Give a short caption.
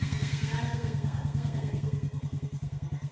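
Yamaha Vega Force i motorcycle's single-cylinder engine started remotely by its alarm system: a few short clicks.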